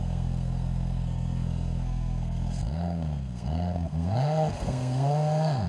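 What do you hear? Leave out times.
Porsche 996 Turbo's twin-turbocharged flat-six running under way.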